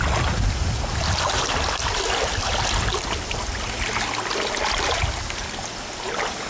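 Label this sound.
wind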